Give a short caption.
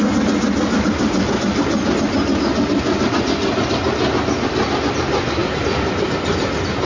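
Carriages of a steam-hauled passenger train rolling across a brick viaduct, the wheels beating rhythmically over the rail joints and slowly fading as the last coaches pass.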